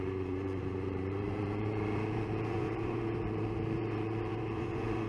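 Suzuki GSX-R750 inline-four engine running under way, its note rising a little and then holding steady, with wind noise over the microphone.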